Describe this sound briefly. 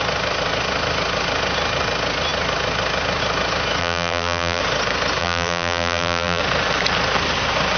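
Vehicle engine idling steadily, with a few faint short clicks over it.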